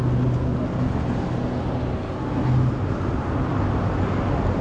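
City street traffic with a vehicle engine running close by, its low hum dropping away about three seconds in.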